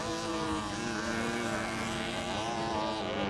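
Several 50 cc two-stroke racing moped engines revving hard under load, their overlapping pitches rising and falling with the throttle.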